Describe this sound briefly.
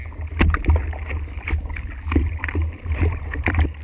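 Sea water sloshing and splashing against a surfboard, heard close up through a board-mounted action camera, with a steady low rumble of water and wind buffeting the microphone.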